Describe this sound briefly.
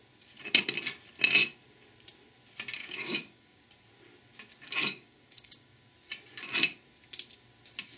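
Steel pump-to-case bolts being lifted out of a transmission pump one at a time and dropped into a palm, clinking against the other bolts.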